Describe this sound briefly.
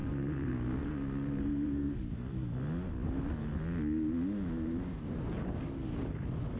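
Motocross bike engine heard from the rider's helmet, revving up and dropping again over and over as the throttle is worked around the track.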